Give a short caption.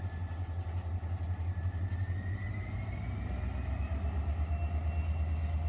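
A diesel railcar train running past the platform with a steady engine rumble.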